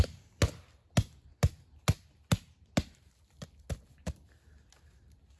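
Hatchet chopping through a deer's sternum: eight sharp, evenly spaced blows about two a second, then three lighter taps about three and a half seconds in and a single knock near the end.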